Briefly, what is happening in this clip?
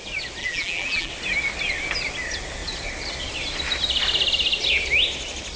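Several songbirds singing at once, short chirps and trills overlapping throughout, over a steady low rumble.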